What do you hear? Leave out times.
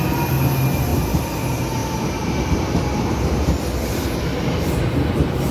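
NJ Transit commuter train passing, a steady rumble of its coaches' wheels on the rails.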